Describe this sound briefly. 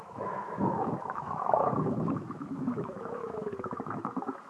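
Muffled underwater sound picked up by a phone in a sealed waterproof case: water sloshing and gurgling against the case, with scattered sharp knocks.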